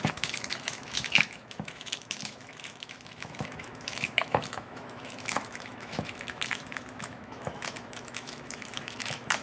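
A small plastic slime tub being handled, its screw lid twisted, giving irregular crackling and clicking with occasional knocks; the sharpest click comes about a second in.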